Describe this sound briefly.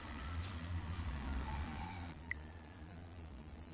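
Insects trilling, a high steady pulsing chirr.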